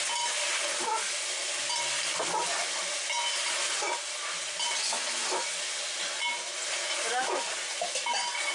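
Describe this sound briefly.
A metal spoon stirring and scraping food frying in a metal pan, with a steady sizzle and frequent clinks of the spoon against the pan.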